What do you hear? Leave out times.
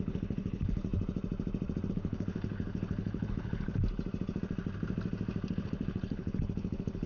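Dirt bike engine running at a steady pitch.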